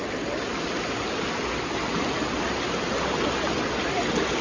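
River water rushing steadily, an even hiss of flowing current.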